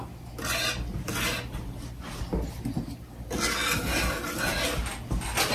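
Wire whisk stirring a melted butter and brown sugar mixture in a nonstick frying pan: faint, repeated scraping strokes against the pan.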